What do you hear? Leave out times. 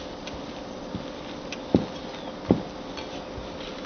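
Silicone spatula folding butter cookie dough in a glass bowl: soft scraping and squishing.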